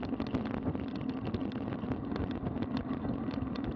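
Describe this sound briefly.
Wind rushing over a bike-mounted camera's microphone, with road-bike tyres running on asphalt at speed, a steady rushing noise broken by frequent small clicks and knocks from the road and the bike.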